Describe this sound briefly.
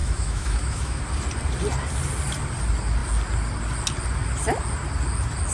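Steady high insect drone over a low rumble of outdoor background noise.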